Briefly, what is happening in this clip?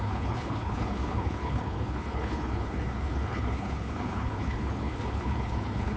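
Steady roar of a glassworks furnace and its burner blower running, with a deep rumble and a faint hum. A few faint ticks come through it now and then.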